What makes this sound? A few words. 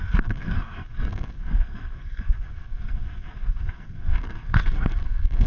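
wind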